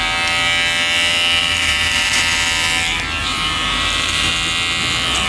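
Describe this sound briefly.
Cordless electric hair clipper buzzing steadily as it is run through a man's beard.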